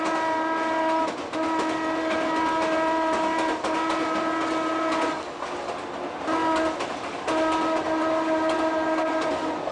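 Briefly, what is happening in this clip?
Chicago L rapid transit train running on the rails, heard from inside the front car.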